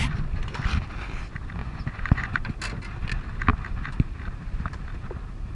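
Scattered light clicks and knocks of a baitcasting reel and rod being handled while a jig and fish are reeled up from deep water, over a low rumble.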